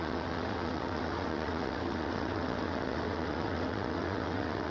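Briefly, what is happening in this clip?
Wood-Mizer LT15 bandsaw mill sawing a pine log: the head's engine runs steadily under load while the band blade cuts.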